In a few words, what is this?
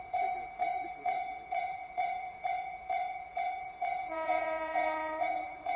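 level crossing bell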